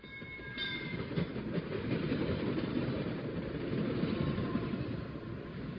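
Recorded train running on the rails: a steady rumble and rattle of the cars, with a few thin high tones in the first second.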